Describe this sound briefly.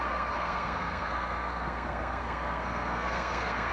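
Fendt 415 tractor engine running steadily under load while pulling a Kverneland plough.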